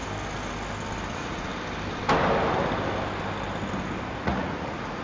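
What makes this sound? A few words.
skateboard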